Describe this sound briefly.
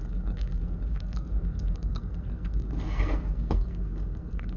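Close-mic chewing and wet mouth clicks from eating tender beef in coconut-milk sauce by hand. A steady low rumble runs underneath.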